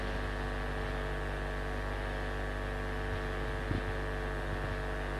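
Steady electrical mains hum, a flat stack of even tones, with a faint tap about four seconds in.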